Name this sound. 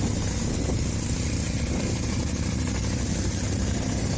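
motorcycle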